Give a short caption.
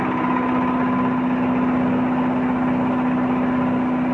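24 hp single-cylinder diesel engine running steadily under a hammer mill on a test run, with a constant droning hum.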